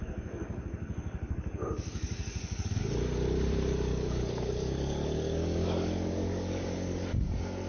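A small motorcycle engine running close by. It starts as a low, rapid pulsing and settles into a steady engine note from about two and a half seconds in. A single knock comes near the end.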